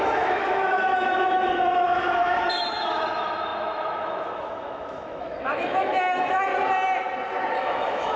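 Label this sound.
ball bouncing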